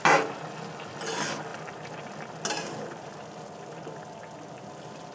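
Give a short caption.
Metal spoon stirring grated carrots and milk in a large metal pan (kadhai) for carrot halwa.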